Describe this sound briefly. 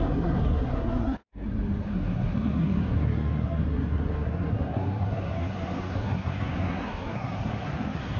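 Motorcycle running on the road.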